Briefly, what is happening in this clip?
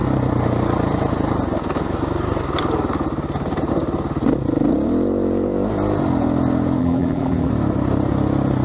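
KTM 500 EXC enduro bike's single-cylinder four-stroke engine under riding load, its pitch rising and falling as the throttle is opened and shut, with rattling and clatter from the bike over rough ground.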